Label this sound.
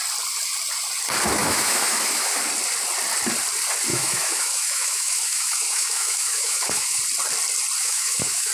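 waterfall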